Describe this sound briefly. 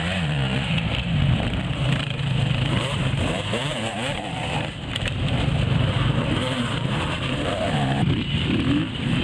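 Off-road dirt bike engines revving hard, the pitch repeatedly climbing and dropping with throttle and gear changes as the bikes race over the dirt track.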